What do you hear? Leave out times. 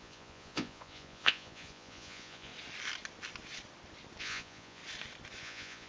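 Handling noise from sewing a knitted piece stuffed with polyester fiberfill over a plastic template: soft rustling swishes as the thread is drawn through the knitting, with a few sharp light clicks.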